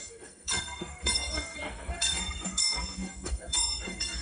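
Disneyland Railroad steam locomotive 'Fred Gurley' rolling slowly past with its passenger cars: a low rumble of wheels on rail, broken by a series of short hissing bursts with thin metallic ringing in them.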